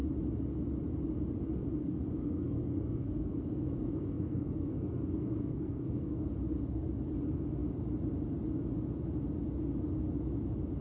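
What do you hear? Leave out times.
Steady cabin noise of a Boeing 737-700 in flight after takeoff: a constant low engine drone with a strong hum, mixed with the rush of airflow, heard from a seat over the wing.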